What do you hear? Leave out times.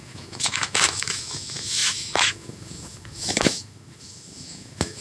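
Scattered rustling and scraping right at the microphone, with several sharper crackles standing out, from a kitten shifting against bedding.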